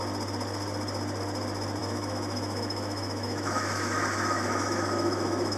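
Metal lathe running with a steady low hum and a thin high whine while the tool cuts the cast flywheel, shedding chips. A little past halfway the cutting noise grows louder and harsher for about two seconds, then eases.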